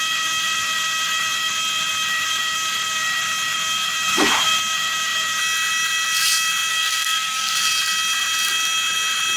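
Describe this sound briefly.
Small toy DC motor running with a steady high-pitched whine as it drives a string belt and flywheel on a miniature juicer model.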